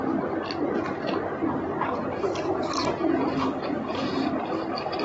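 Close-miked chewing of crispy fried potatoes, irregular crunches and wet mouth sounds, loudest about three seconds in.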